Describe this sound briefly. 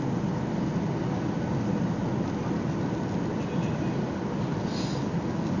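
Steady cabin roar of a Boeing 737 airliner in flight: engine and airflow noise heard from inside the passenger cabin during descent, with a faint steady hum on top.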